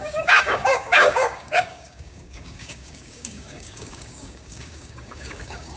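A dog barking: a few short barks in the first two seconds, then quiet.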